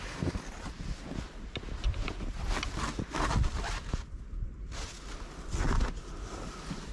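Snow brush sweeping snow off a car's rear hatch and body in irregular strokes, with a short lull about halfway through.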